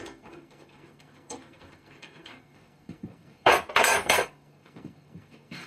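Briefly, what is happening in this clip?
A 14 mm spanner working a nut on the cast-iron headstock of a lathe.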